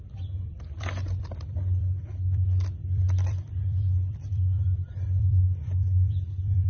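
Climbing rope and gear rustling and scraping as a climber is belayed up a rock face, over a low pulsing hum that repeats about every three-quarters of a second.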